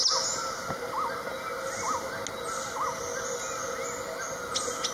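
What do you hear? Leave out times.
Beautiful nuthatch calling: its strange, insect-like trill of fast, even pulses, given in several bouts.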